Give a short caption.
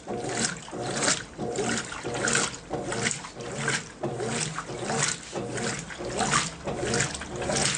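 Consul 16 kg (CWL16AB) top-load washing machine agitating a load of white cotton clothes and towels in water during its wash stage.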